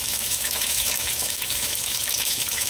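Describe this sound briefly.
Flour-coated chicken wings frying in hot oil: a steady sizzle with fine crackling.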